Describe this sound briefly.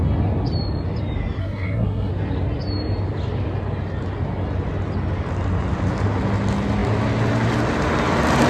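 An electric-converted 1971 Vespa Primavera being ridden: a quiet hum of motor and tyres that swells and fades several times as the scooter passes and moves off.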